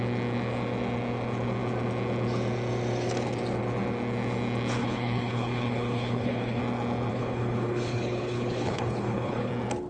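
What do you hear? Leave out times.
Drill press motor running with a steady hum while its bit bores a row of shelf-pin holes through a cabinet side panel into a scrap backer board.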